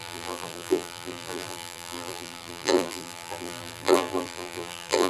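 A utensil stirring sautéing pechay and tomatoes in a frying pan, over a steady sizzle, with sharp knocks of the utensil against the pan about one, three, four and five seconds in, the ones at three and four loudest.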